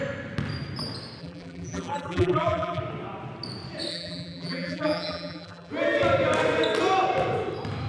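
Basketball dribbled on a hardwood gym floor, with short high sneaker squeaks and players calling out, echoing in a large gym. The voices grow loudest about six seconds in.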